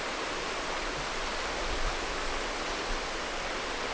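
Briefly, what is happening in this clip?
Rushing river water, a steady even hiss with no breaks.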